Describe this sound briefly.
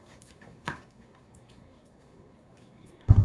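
Small motorcycle engine running loud and steady while riding.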